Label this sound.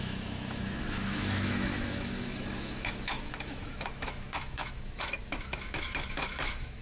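brake adjuster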